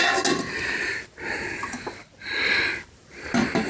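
Metal clinks as a pot is set onto the metal stand of a lit alcohol stove: a sharp clink just after the start, the loudest sound, and a few more about three and a half seconds in. Between them, slow breathing close to the microphone.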